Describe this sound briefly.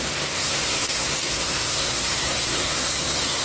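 Small dried fish (ndakala) and sliced onions sizzling steadily in hot oil in a frying pan.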